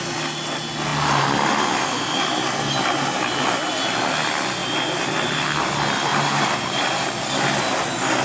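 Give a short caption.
Several radio-controlled model helicopters flying together overhead.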